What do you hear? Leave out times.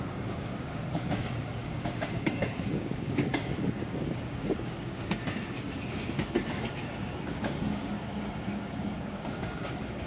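Diesel locomotive passing close by.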